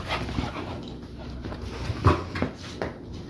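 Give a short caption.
Two puppies play-wrestling, with short, scattered dog sounds and scuffling at irregular moments.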